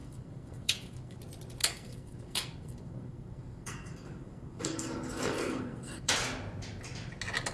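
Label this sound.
metal chain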